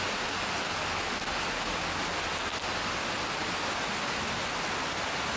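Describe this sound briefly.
Shallow stream running steadily over gravel and rocks.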